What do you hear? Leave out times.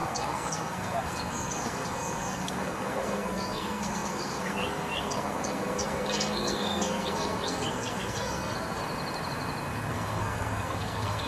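Birds singing in repeated short chirps.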